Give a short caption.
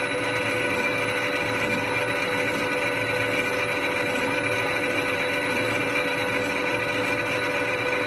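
Metal lathe running with its chuck spinning, its gear drive giving a steady whine of several tones while a hand file is worked against the spinning steel workpiece to deburr a chamfered edge.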